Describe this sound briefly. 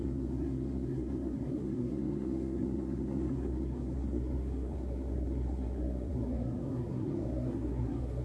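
Boeing 757-200 jet engines and airflow heard from inside the passenger cabin: a loud, steady drone built of several low tones.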